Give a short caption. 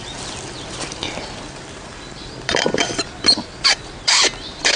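Coffee poured from a steel thermos into a glass mug.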